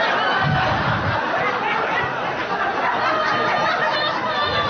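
Audience laughing together at a punchline, many voices at once, loudest in the first second and then easing off a little.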